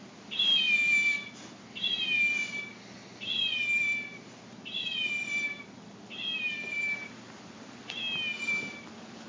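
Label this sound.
toy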